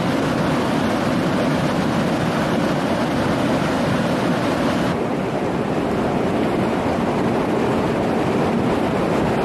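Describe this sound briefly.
River rapids rushing over rocks.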